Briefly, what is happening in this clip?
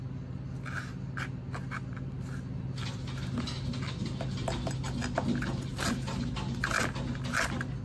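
Chef's knife chopping shallots on a plastic cutting board.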